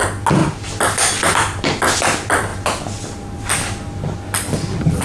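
Table tennis rally: the celluloid ball clicking against bats and table about a dozen times at a quick, fairly even pace over the first three seconds, then a few scattered taps.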